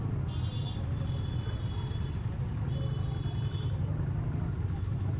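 Steady low engine rumble of traffic, with short high-pitched tones sounding again and again about every second.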